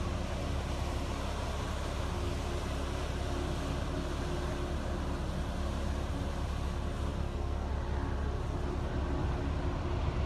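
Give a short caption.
Heavy surf breaking over a rocky lava reef: a steady wash of crashing and churning water, with a deep rumble of wind buffeting the microphone underneath.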